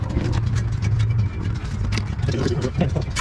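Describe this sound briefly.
A car engine idling steadily in the background, with scattered light clicks and knocks over it.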